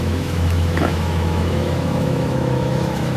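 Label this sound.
vehicle engine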